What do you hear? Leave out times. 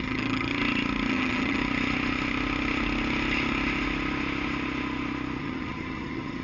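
Small off-road vehicle engine running steadily while riding a dirt track.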